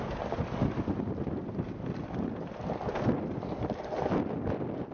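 Off-road 4x4 driving along a rough dirt track, heard from inside the cabin: a steady driving noise with frequent short knocks and rattles from the bumps, and wind on the microphone.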